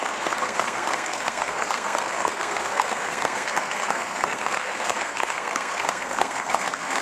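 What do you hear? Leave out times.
An audience applauding steadily.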